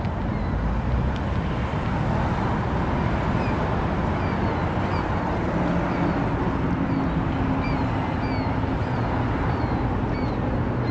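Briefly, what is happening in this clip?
Ambient soundscape: a steady rushing noise, with many short high chirps from birds scattered through it.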